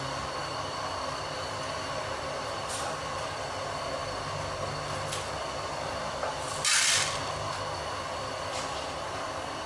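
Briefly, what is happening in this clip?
Gas wok burner running with a steady rushing roar while snails sizzle and are stirred in a pan.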